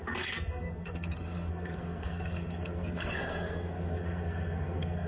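Scattered light clicks and scrapes of a hand tool working against parts in a car's engine bay, over a steady low hum.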